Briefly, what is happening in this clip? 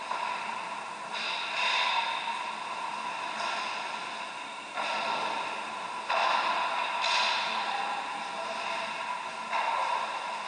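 Ice hockey game in an echoing indoor rink: a steady hum with about half a dozen sudden rushes of scraping noise that fade away slowly, typical of skates cutting the ice.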